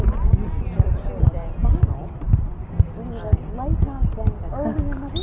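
Indistinct chatter of spectators and players at an outdoor soccer field, with irregular short low thumps scattered through it.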